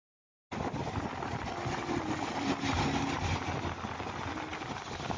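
After about a second of silence, a speedboat's engine running at speed, with water rushing and splashing past the hull.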